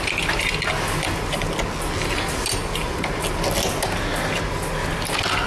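A door key handled in its plastic sleeve, with small clicks and rustles, then the key going into a door-knob lock near the end with a louder scrape.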